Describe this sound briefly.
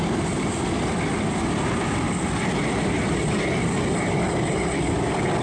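Boeing 747-8F's four GEnx jet engines running steadily at taxi power as the freighter turns on an icy, snow-covered apron, with a steady high whine over the engine noise.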